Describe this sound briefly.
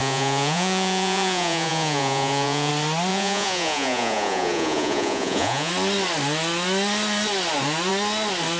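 Two-stroke chainsaw cutting limbs of a dead white pine, its engine pitch rising and falling over and over as it revs into and eases off the cuts.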